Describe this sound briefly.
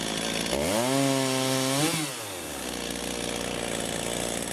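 Gasoline chainsaw cutting through logs held in a steel cutting jig.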